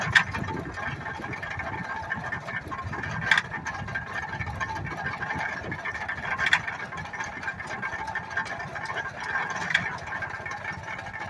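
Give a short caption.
Antique belt-driven stationary baler running.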